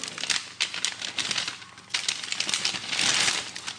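A plastic bag of broccoli crinkling and rustling as it is handled, with many small crackles and a louder, fuller rustle about three seconds in.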